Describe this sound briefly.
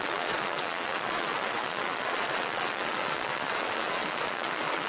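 Steady, unchanging rushing noise like running water, with no distinct events. It serves as the masking bed of a subliminal track, with the affirmations meant to be hidden beneath it.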